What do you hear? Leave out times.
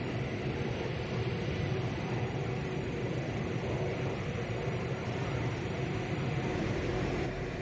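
Steady turbine whine and rumble from a stationary Ilyushin Il-76TD-90VD cargo jet, with one constant tone over a continuous rushing noise.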